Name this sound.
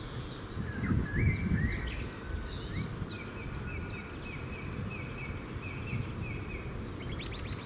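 bird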